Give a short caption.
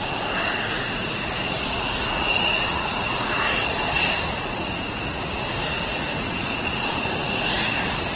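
Jet engines running with a steady high whine over a roar, in three takes that change abruptly. KC-135 Stratotanker turbofans come first.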